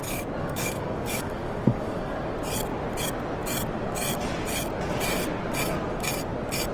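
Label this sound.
knife scraping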